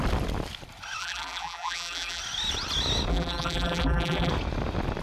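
Onboard sound of an SC10 radio-controlled short course truck driving: heavy wind and ground rumble on the microphone, with the whine of its electric motor and gears rising and falling in pitch as the throttle changes.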